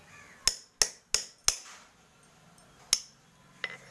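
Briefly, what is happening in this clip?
A steel knife blade scraping and chipping a stick of dry Multani mitti (fuller's earth clay).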